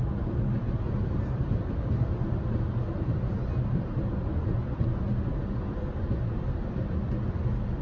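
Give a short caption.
Steady low rumble of road noise from a car driving on the highway, heard from inside the cabin: tyres on the asphalt and the running engine.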